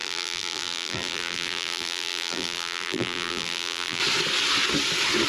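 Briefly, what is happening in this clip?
Diced meat sizzling as it browns in a hot stainless steel pan, stirred with a wooden spoon.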